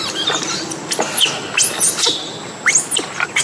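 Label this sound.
bird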